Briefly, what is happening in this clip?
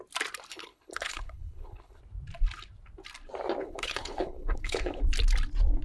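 Sliced carrots tipped from a wooden bowl into a pot of fish broth, splashing and plopping many times in quick succession.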